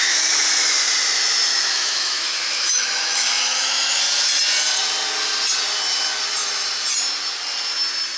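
Brush-cutter blade on an EGO 56V cordless trimmer power head spinning and cutting through a small birch log, the electric motor's whine rising and falling in pitch as the blade bites. The sound is loudest at the start and fades away near the end.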